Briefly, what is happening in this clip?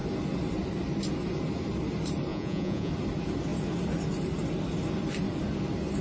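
Steady cabin noise of an airliner taxiing, with its jet engines running at low power and a constant low rumble, heard from inside the passenger cabin. A faint steady tone runs under it, with a few faint ticks here and there.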